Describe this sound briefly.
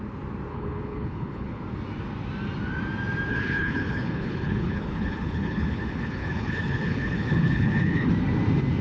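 Boeing 767 freighter's twin jet engines running as it taxis.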